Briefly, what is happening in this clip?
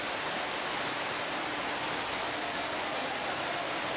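Steady, even rush of an artificial waterfall pouring down a rock face.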